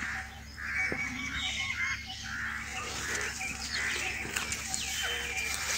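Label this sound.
crow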